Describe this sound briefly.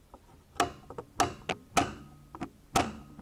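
Loose anti-roll bar (sway bar) drop link knocking as the bar is rocked by hand.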